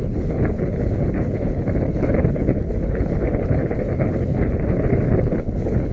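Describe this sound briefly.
Loud, steady low rumble of wind buffeting the microphone, fluttering unevenly, with no engine tone.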